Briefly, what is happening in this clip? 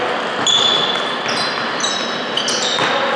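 Basketball players' sneakers squeaking on the court in short, high squeals, with a basketball bouncing a few times.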